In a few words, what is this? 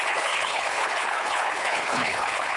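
applause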